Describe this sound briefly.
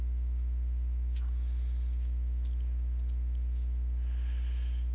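Steady low electrical hum from the microphone setup.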